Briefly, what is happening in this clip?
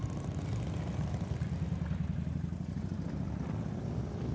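A procession of large cruiser and touring motorcycles riding slowly past one after another, their engines running at low speed in a continuous low drone that swells and eases as each bike goes by.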